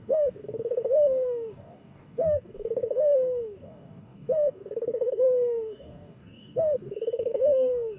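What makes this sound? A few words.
dove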